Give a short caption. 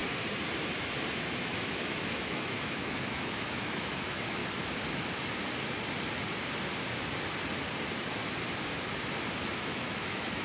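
Water rushing steadily through the open spillway gates of the Khandong dam, a flood release of the Kopili river.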